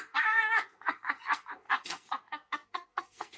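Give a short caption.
People laughing hard.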